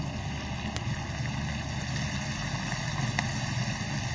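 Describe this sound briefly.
Fresh tarragon sizzling steadily as it fries in a nonstick pan.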